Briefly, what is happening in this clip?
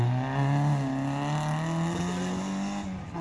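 Small hatchback rally car's engine at high revs as it accelerates out of a hairpin, the pitch climbing.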